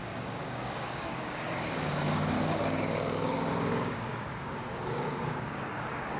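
1966 Ford Mustang GT fastback's 289 V8 accelerating past, its exhaust note building to its loudest about two seconds in, then easing only a little as the car pulls away.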